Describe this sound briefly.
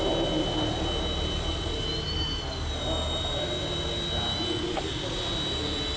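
Eachine E129 micro RC helicopter flying low.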